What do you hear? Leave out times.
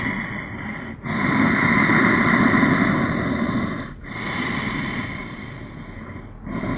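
A person breathing slowly and audibly.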